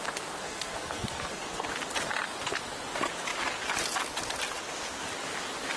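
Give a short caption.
Mountain bike rattling and knocking over a rough, stepped dirt path, over a steady rushing noise.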